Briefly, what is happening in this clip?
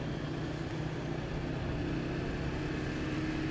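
Motorcycle engine running while riding, with steady wind and road noise from the helmet-mounted phone.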